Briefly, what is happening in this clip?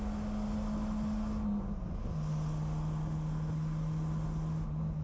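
A 1991 Volvo 240 race car's four-cylinder engine, heard from inside the stripped cabin, pulling hard at full throttle. Its pitch climbs as it revs and drops at each of several gear changes.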